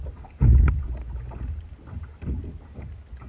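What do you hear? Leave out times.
Small waves slapping against a plastic fishing kayak's hull, giving irregular low thumps.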